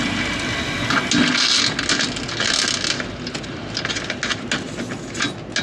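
Small metallic clicks and knocks as a brass central-heating drain-off valve with a hose on it is worked by hand, with two short bursts of hiss about a second and a half and three seconds in.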